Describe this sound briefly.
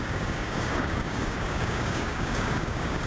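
Steady wind rush over the microphone of a camera mounted on a 2005 Honda VFR800 riding at road speed, with the bike's V4 engine running underneath.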